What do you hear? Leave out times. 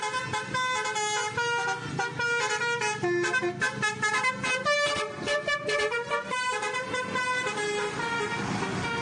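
A tour bus's 'basuri' telolet horn playing a tune: a run of loud, quickly changing horn notes.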